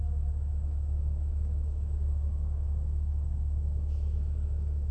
Air conditionning system in a museum room, drone in art..!
City of Brussels, Belgium, 20 November